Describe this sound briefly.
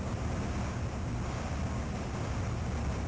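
Human centrifuge running at full speed, a loud, steady low rumble with a rushing noise over it, heard from inside the gondola while it holds the rider at about 6 G.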